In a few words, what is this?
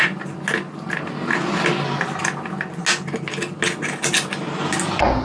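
handling noise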